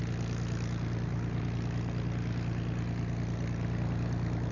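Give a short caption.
Propeller aircraft's piston engine running steadily at low speed.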